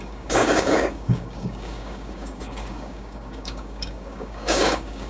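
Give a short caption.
Noodles being slurped up out of a spicy soup broth.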